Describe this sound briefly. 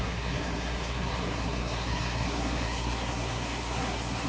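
Zero-turn riding mower engine running steadily while mowing grass.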